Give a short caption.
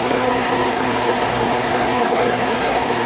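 Steady hum of a running machine, several constant tones at an even level with no change.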